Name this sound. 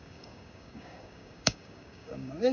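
metal clink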